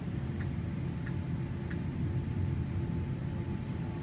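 Steady low rumble of a Boeing 787's cabin noise, with a few faint light ticks.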